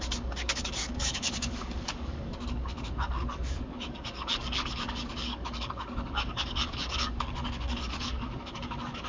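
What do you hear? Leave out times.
Felt-tip pen strokes scratching on journal paper: quick, irregular strokes, close together, over a steady low hum.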